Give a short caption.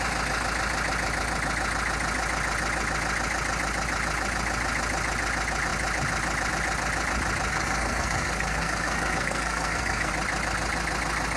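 Master 418 tractor engine idling steadily, with an even knocking beat.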